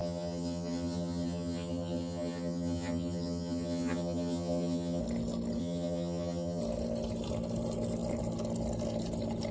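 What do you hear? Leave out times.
Aquarium filter running: a steady trickle of water with a low, steady hum.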